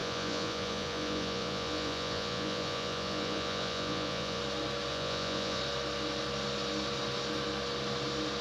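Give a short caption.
Cotton candy machine running at speed: the motor-driven spinning head gives a steady whine over a hiss of rushing air. The air blast from the spinning head is very strong.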